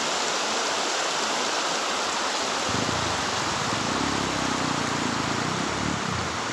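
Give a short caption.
Floodwater rushing steadily over a road, a constant hiss of flowing water.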